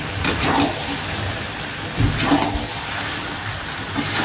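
Cauliflower, potato and peas sizzling in oil and spice paste in a metal kadai, with a metal spatula scraping the pan as it turns them, a stroke about every two seconds.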